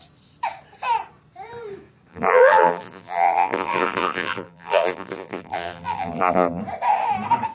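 Baby laughing in repeated fits, the loudest burst about two and a half seconds in.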